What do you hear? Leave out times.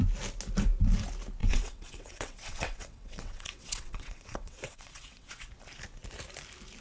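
Thick glitter slime being stretched, folded and squeezed by hand, giving a steady run of crackling, popping clicks.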